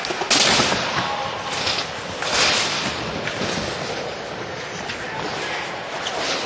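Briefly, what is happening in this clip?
Skateboard clacking on concrete: two loud sharp cracks.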